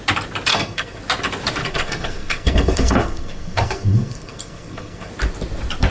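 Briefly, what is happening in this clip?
Typing on a computer keyboard: irregular clicking keystrokes.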